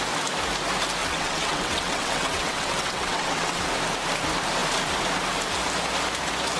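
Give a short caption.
Heavy rain falling steadily on corrugated iron roofs, with water streaming off the roof edges.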